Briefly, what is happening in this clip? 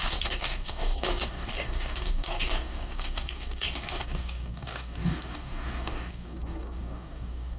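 Plastic-foil trading-card pack wrapper being torn open and crinkled, with cards handled and shuffled in gloved hands.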